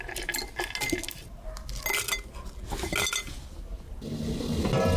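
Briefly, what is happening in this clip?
Glass jars clinking as they are set down on a stone tabletop and knocked together, with the light clatter of dried apple slices and berries dropped into them.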